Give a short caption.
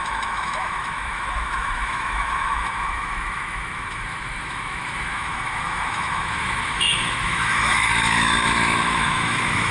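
Road traffic heard from a moving bicycle: steady wind and road noise.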